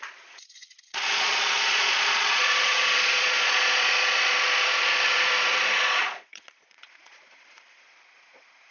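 Metal lathe taking a cut across the face of a spinning metal disc: a steady, loud hiss of cutting with a steady tone in it, starting about a second in and stopping abruptly about five seconds later. Before it come a few light knocks of the part being handled.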